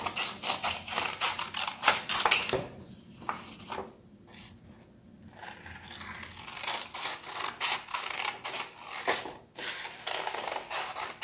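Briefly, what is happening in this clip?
Scissors snipping through construction paper in many quick cuts, with the paper rustling as it is turned, and a couple of short pauses between runs of cuts.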